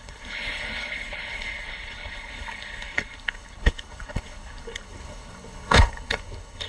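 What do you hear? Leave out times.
Scuba diver breathing through a regulator underwater: a soft hiss on each inhale.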